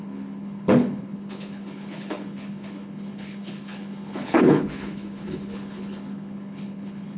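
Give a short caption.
Cookware being handled at a kitchen stove: several separate knocks and clatters as pots, pans and utensils are picked up and set down.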